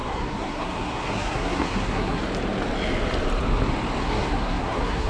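Outdoor street noise: a steady low rumble and hiss, swelling a little toward the middle.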